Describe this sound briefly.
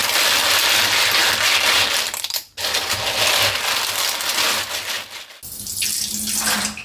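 Water running from a kitchen tap into a sink as things are washed under it, the flow stopping and starting a few times, with a few sharp clicks during a quieter pause.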